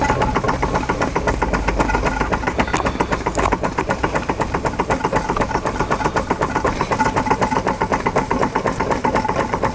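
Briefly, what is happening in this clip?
Bing toy steam engine running steadily under steam: a rapid, even beat of short clicks from its cylinders and moving parts.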